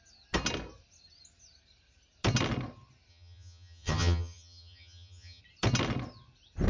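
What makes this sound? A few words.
knocks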